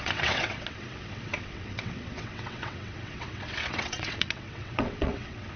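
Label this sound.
microwave oven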